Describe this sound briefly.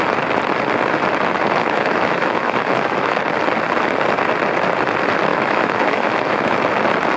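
Torrential rain falling steadily, a dense, even hiss of drops that does not let up.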